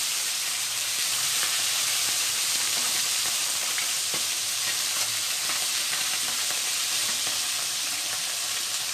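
Yellowfin tuna pieces, a split head among them, frying in hot oil in a wok: a steady loud sizzle with a few sharp crackles.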